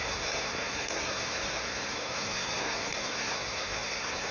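Steady rush of a river in flood, fast brown water running over its bed in a strong current. Two sharp clicks cut through it, about a second and a half and about three seconds in.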